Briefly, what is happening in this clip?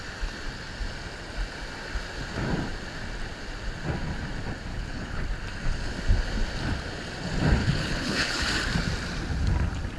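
Small surf waves washing up a sandy beach, with wind buffeting the microphone and boots splashing through the shallow wash.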